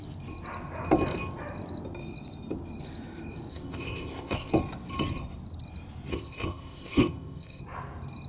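Flat-head screwdriver levering between brake pad and caliper to push the caliper piston back, giving a few sharp metal clicks and scrapes, the clearest about 1, 4, 6 and 7 seconds in. Insects chirp in a steady high repeating trill throughout.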